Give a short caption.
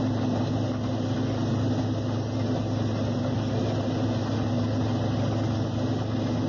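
Combine harvester running steadily while harvesting corn: a continuous engine and machinery drone with a low hum, unchanging throughout.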